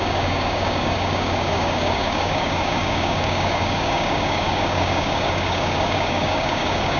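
Heavy fire-rescue vehicle's engine idling steadily, a constant low hum with a noisy rumble over it.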